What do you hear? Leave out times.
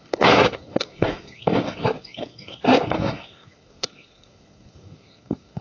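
Footsteps on a dry dirt and gravel roadside, a few irregular scuffs and crunches.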